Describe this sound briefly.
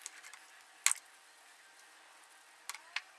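Toothbrush scrubbing a small metal suspension bolt over a glass dish of mineral spirits and water: faint, irregular clicks and taps of bristles, bolt and dish.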